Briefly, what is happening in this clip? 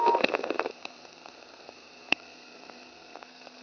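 Police two-way radio channel between transmissions.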